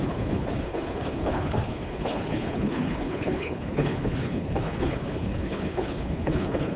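Goods train of bogie tank wagons rolling past at close range, steel wheels clacking over the rail joints in a repeated clatter under a steady rolling noise.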